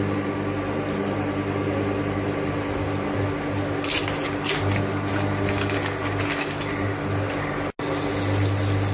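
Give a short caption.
Butter melting and sizzling in a nonstick frying pan on an induction cooktop, over a steady hum, with a few light clicks.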